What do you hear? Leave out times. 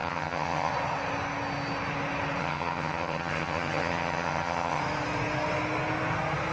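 Airbus A300-600R freighter's Pratt & Whitney PW4158 turbofans running at taxi power as the aircraft taxis past.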